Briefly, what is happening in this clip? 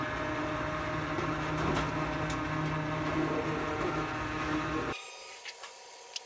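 Lockformer roll-forming machine running as a sheet of duct metal feeds through its five roller stations to form a Pittsburgh lock along the edge.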